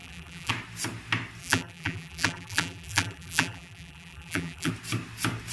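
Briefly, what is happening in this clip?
Chef's knife slicing a red onion into thin strips on a plastic cutting board.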